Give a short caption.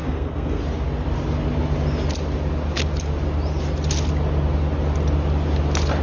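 Plastic clothes hangers clicking against a metal clothing rack as garments are pushed along and pulled out one at a time.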